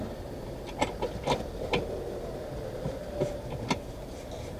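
A few light metallic clicks and scrapes as a brass gas-hose connector is turned by hand on a gas bottle's valve, trying to get the thread to catch.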